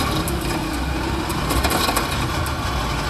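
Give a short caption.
Off-road 4x4's engine running low and steady as it creeps down a steep descent, with scattered crunches and crackles of dry brush and undergrowth.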